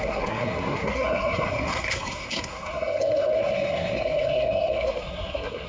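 Greyhound track's mechanical hare (lure) running along its rail, giving a steady whine with overtones that rises slightly about two and a half seconds in and drops in pitch near the end as it passes. Two sharp clacks about half a second apart come a little over one and a half seconds in.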